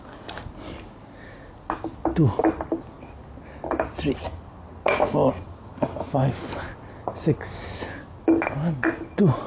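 A very heavy solid hardwood workbench being tipped over by hand: irregular knocks and clunks of wood against the concrete floor, with short strained grunts from the man lifting it.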